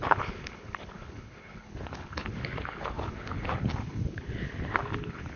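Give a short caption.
Footsteps crunching on a loose gravel path, an irregular series of steps.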